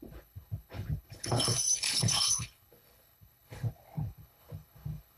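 Household handling noises: scattered soft knocks and rustles, with a louder clattering, clinking rattle about one and a half seconds in that lasts about a second.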